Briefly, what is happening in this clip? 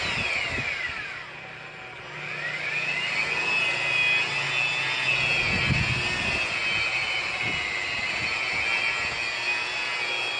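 Electric angle grinder fitted with a buffing pad, running with a steady high whine as it buffs dried 2K urethane paint on a scooter body panel.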